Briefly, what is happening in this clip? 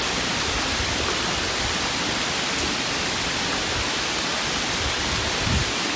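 Steady rain falling on forest foliage, an even hiss with no distinct drops standing out.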